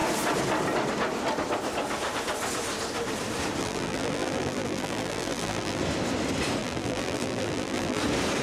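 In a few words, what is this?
steam train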